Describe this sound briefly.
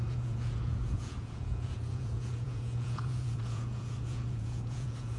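A steady low hum with a continuous rumble under it, inside an empty road tunnel.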